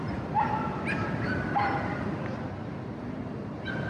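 Siberian Huskies giving short, high barks and yips, about five in all: three in the first two seconds and two more close together near the end.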